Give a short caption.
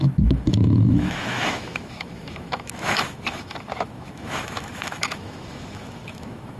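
Small plastic toy trash carts being handled and tipped against a toy rear-loader garbage truck.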